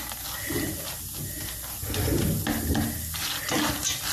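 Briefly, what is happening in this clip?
Wooden spatula stirring dried popcorn kernels in a nonstick pan with hot ghee and melting sugar: the kernels rattle and scrape against the pan in irregular clicks.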